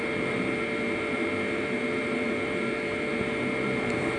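A steady electrical mains hum with a faint hiss underneath, unchanging throughout.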